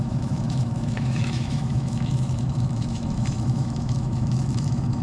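Steady low hum of a Pit Boss pellet grill's combustion fan, still running in the grill's shutdown cycle, with a few faint clicks of a metal spatula against a sheet pan.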